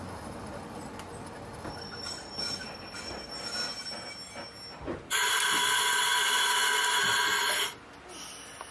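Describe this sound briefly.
Ikawa Line train running on the rails, with sharp clicks from the wheels and a steady rolling rumble.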